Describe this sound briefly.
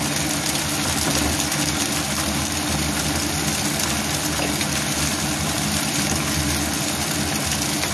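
A steady mechanical hum from the kitchen, with napa cabbage and its added water cooking in a wok; a few light knocks now and then.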